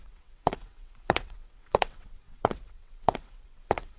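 Footsteps walking at a steady pace on a hard floor, about three steps every two seconds, each step a sharp double click of heel then toe.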